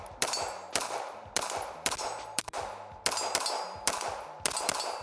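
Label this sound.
pistol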